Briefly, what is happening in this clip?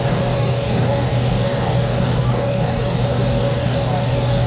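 Steady hum inside the passenger cabin of a JR East 205 series electric train.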